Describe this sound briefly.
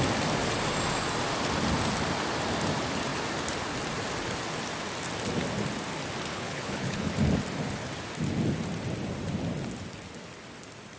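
Steady rain falling on wet asphalt.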